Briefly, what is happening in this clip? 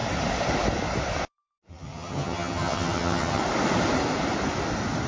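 Surf breaking and washing up a sandy beach in a steady roar that swells and eases with each wave, with wind rumbling on the microphone.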